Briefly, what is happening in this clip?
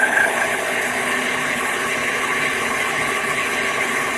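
Sumore 7x14 mini lathe running with its new 4-inch three-jaw chuck spinning, its motor and spindle drive whining steadily.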